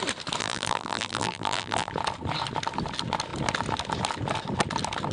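Quick, uneven footfalls of a person running in boots across concrete and gravel, with a dense clatter of carried gear at each stride.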